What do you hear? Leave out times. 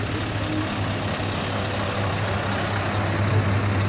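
Scania R560's 16-litre V8 diesel running steadily at low revs, heard close to its chrome triple-tip side exhaust, with a deep, even pulsing note and small swells in loudness.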